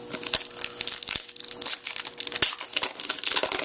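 Foil wrapper of a 2011 Topps Finest baseball card pack crinkling and tearing as it is ripped open by hand, a dense run of crackles throughout.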